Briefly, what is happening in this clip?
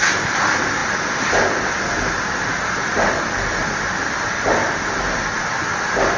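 High-pressure spray gun spraying bed liner: a loud, steady hiss.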